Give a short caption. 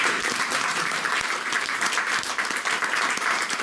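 The last classical guitar note dies away under a high steady shimmer.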